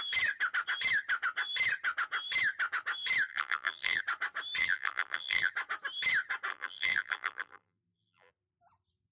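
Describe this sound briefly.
Grey francolin calling: a loud, fast run of sharp, evenly repeated notes, each falling in pitch, in two long bouts with a short break between them.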